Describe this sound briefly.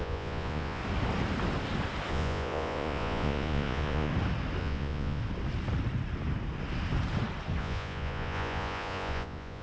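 Whitewater rapids rushing and splashing around a kayak at water level, with wind buffeting the microphone.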